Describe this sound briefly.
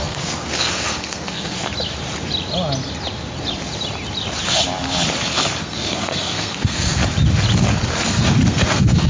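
A boar grunting intermittently while being driven across grass.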